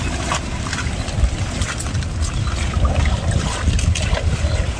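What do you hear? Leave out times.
Wind rumbling on the microphone, with crackling and rustling of water hyacinth leaves and stems and some splashing water as the plants are pulled from a bamboo push net.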